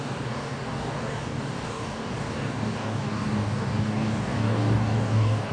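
A low, steady engine hum that gets louder from about halfway through, over a constant outdoor background noise.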